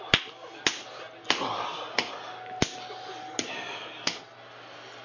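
Sharp blows of a hand on a bare chest and stomach, seven in a row at about one and a half a second, stopping a little over three and a half seconds in.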